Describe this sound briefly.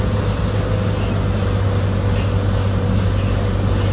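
Boat engine running steadily, a low rumble with a steady hum, heard from inside the cabin.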